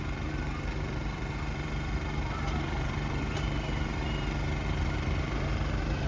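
A steady engine drone with a low hum and a faint, thin, steady high tone, plus a couple of faint clinks of a serving spoon against a steel tray.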